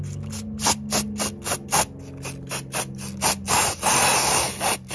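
Aerosol lace-tint spray can hissing in about a dozen short spurts, then one longer spray of about a second near the end, as tint goes onto a wig's hair and lace.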